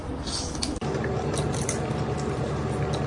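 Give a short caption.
A person eating fried chicken close to the microphone: chewing, wet mouth smacks and bites.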